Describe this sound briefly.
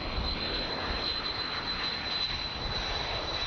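Boeing 727 tri-jet on landing approach with gear down.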